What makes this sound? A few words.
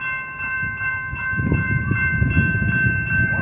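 crossing bell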